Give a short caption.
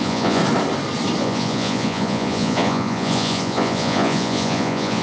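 Steady mechanical running noise of lab equipment, with a few light clicks as plastic microcentrifuge tubes and the centrifuge lid are handled.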